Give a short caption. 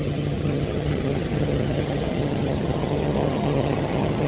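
Surf breaking and washing up a beach, with wind rumbling on the microphone.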